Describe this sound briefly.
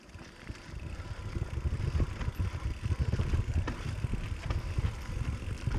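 A mountain bike being ridden along a trail: a heavy low rumble of wind and tyres, with scattered clicks and rattles from the bike.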